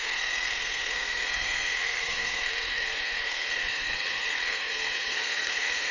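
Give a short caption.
Proman corded electric jigsaw cutting through a wooden board.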